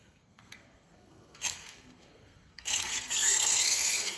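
Toy RC climbing car's small electric motor and gears whining as it drives off, starting about three seconds in. A single short knock comes about one and a half seconds in, before the motor starts.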